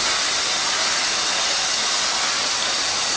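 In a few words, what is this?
model train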